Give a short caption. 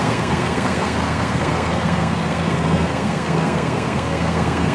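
Small motorboat's engine running steadily at cruising speed, with water rushing along the hull and wind noise.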